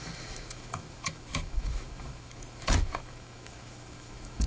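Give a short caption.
A flathead screwdriver prying at the seam of a plastic telephone handset.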